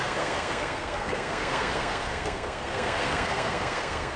waves, wind, some bird sounds. warm winter day.
recorded with H2n, 2CH, handheld
Svealand, Sverige, 19 January 2020